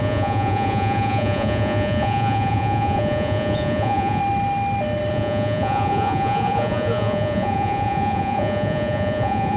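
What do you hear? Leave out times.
Railway level-crossing warning alarm sounding two tones that alternate high and low in a steady repeating pattern, over the noise of a passing train and rain.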